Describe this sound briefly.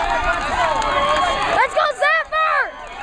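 Several spectators shouting encouragement at once, in overlapping yells: some short and quickly repeated, a few drawn out.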